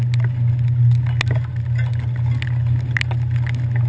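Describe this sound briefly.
Steady low drone of a passenger ferry's engines running under way on the Hudson, with scattered sharp ticks of rain striking the camera.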